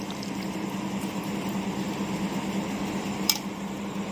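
A small motor running with a steady hum, and a single sharp click about three and a half seconds in.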